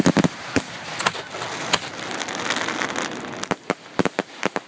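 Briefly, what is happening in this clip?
Aerial fireworks shells bursting: sharp bangs, each trailing off in a rolling echo.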